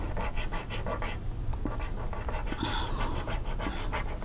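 Plastic scratcher scraping the coating off a scratch-off lottery ticket in quick, repeated short strokes.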